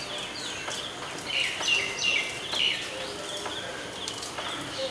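Small birds chirping and twittering in quick, short rising and falling calls, busiest about two to three seconds in, with a few faint taps.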